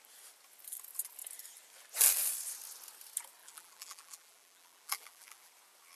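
Fishing rod and reel being handled and cast: a short whoosh about two seconds in, among scattered small clicks and rattles of the reel, with one sharper click later on.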